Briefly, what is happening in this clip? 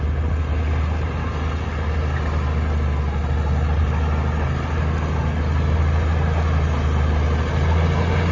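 LiuGong crawler bulldozer's diesel engine working hard as the dozer pushes a pile of dirt, a loud, deep steady drone.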